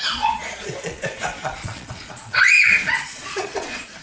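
A toddler giggling during rough play with a corgi, with the dog's play noises mixed in and one loud, high-pitched squeal about two and a half seconds in.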